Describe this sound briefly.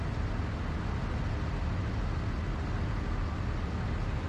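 Big farm tractor diesel engines running, a steady loud low rumble.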